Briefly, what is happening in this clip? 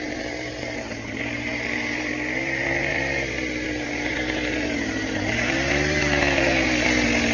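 Bajaj RE 175 engine of a homemade off-road buggy revving up and down as it drives.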